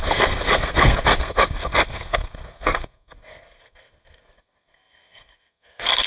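Bow saw cutting through a wooden pole with quick, even strokes, about three or four a second. The sawing stops about two and a half seconds in after one last stroke. A brief loud noise comes near the end.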